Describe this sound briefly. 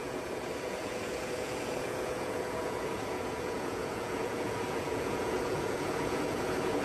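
WMW-Heckert dual-spindle milling machine's vertical spindle running at its top speed of 1800 RPM: a steady, even whir with a few faint steady tones. There is no extra noise from the spindle even at this high RPM, the sign of a spindle in good running order.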